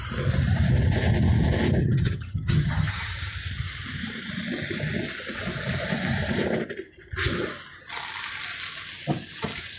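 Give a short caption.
Water running from a hose into a rolled-up rug standing on end, rinsing it, with water draining out at its base.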